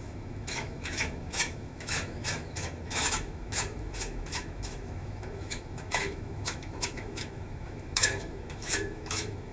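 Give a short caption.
Short rasping hand strokes against the bars of a metal balcony railing, coming in irregular clusters with pauses between.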